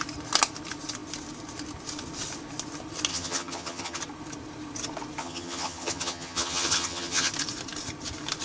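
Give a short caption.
Sheet of origami paper rustling and crinkling as hands fold and crease it, with irregular sharp ticks and clicks in bursts. A faint steady hum runs underneath.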